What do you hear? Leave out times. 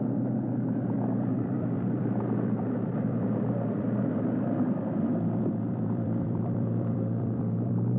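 Car engine running steadily, its low drone shifting slightly in pitch now and then.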